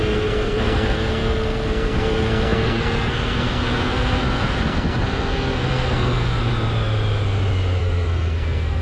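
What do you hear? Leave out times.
Yamaha XSR900's inline-three engine running through its stock exhaust while riding.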